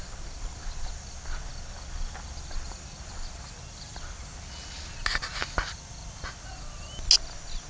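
Footsteps and handling rumble from a camera carried while walking through a field, with a few rustles and clicks about five seconds in and a single sharp click a little after seven seconds.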